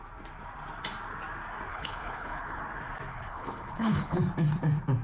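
Close-up eating sounds: a long soft slurp as slimy okra soup is sucked in from the fingers, then wet mouth clicks and short hums while chewing, near the end.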